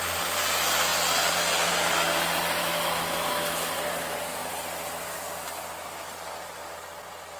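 John Deere 6520 tractor's six-cylinder diesel engine running steadily under load while ploughing, with a strong even hiss over it. The sound fades out gradually.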